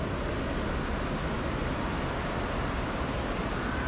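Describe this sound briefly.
FlowRider wave machine running: a steady, loud rush of pumped water sheeting up its padded slope.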